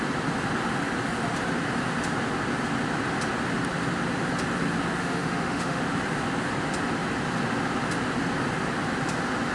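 MBTA Green Line light rail train's steady running noise, a constant rumble and hiss, with faint high ticks about once a second.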